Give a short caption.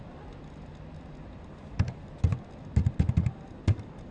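Computer keyboard keys and a mouse button clicking as a cashier number and password are typed into a login box: about nine separate sharp clicks.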